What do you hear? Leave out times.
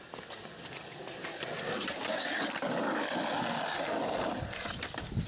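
Skateboard wheels rolling over concrete.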